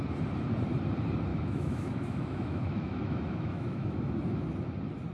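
Lava fountain roaring at Kīlauea's summit vent: a steady low rumble that fades out near the end.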